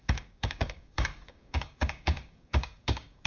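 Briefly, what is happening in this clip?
Typing on a computer keyboard: runs of quick key clicks broken by short pauses, with some louder single keystrokes.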